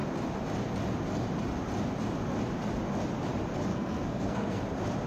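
Large horizontal stationary steam engine with a big flywheel running steadily, giving a loud, continuous mechanical din.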